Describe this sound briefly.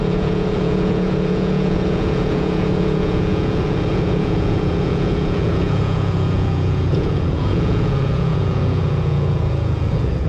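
Aprilia Tuono V4 Factory's V4 engine running under way, picked up by a camera mounted on the bike, at fairly steady revs over constant wind and road noise.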